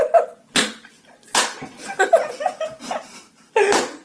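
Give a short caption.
Two young people laughing and giggling, broken by three sharp smacks.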